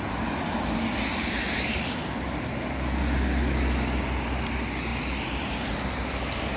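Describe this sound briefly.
Road traffic on a wet road: a steady hiss of tyres.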